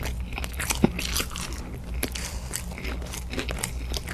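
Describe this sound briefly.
Close-miked mouth sounds of a person biting and chewing a cheeseburger and chicken nuggets: a dense run of small clicks.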